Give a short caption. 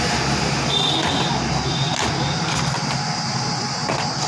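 Plastic audio cassette cases in cellophane wrap being handled and picked from a pile: a few sharp clicks and knocks.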